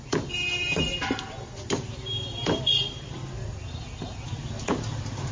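Heavy butcher's cleaver chopping raw chicken on a wooden stump block: about six sharp chops at uneven intervals, over a low background rumble of street traffic.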